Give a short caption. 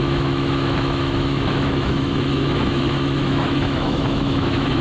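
Motorcycle engine running at a steady cruise on the highway, its hum holding an even pitch, under a constant rush of wind and road noise.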